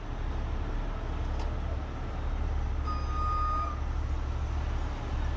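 A heavy rotator tow truck's diesel engine and hydraulics run under load as the boom is worked, a steady low rumble that steps up about half a second in. About three seconds in, a single high beep sounds for about a second.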